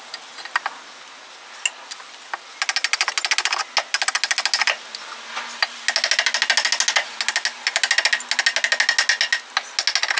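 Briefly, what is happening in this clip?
Axe paring down a green birch stick held upright on a wooden chopping block: quick runs of sharp chopping strokes on the wood.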